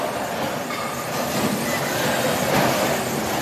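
Bowling ball rolling down the lane, a steady low rumble.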